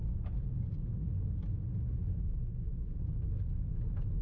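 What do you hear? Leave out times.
A car driving on a gravel road, heard inside the cabin: a steady low rumble of tyres and engine, with scattered ticks of gravel striking the underbody.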